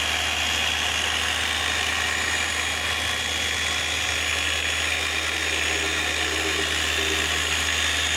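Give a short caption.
Electric pad polisher running steadily, buffing a headlight lens with cutting compound on the first cut.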